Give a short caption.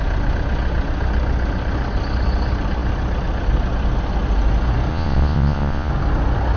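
Vehicle engines idling in stopped city traffic: a steady low rumble.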